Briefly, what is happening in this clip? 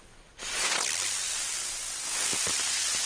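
Funke Feuerfalke Silberknister flying bird fireworks going off.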